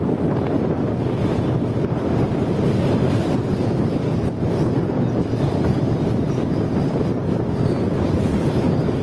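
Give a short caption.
Passenger train running across a steel truss rail bridge, heard from inside the carriage: a steady, unbroken noise of wheels on rails.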